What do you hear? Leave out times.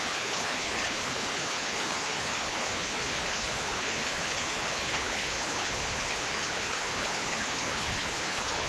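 Glacier meltwater inside an ice cave: a steady, even rush of running and dripping water with no breaks.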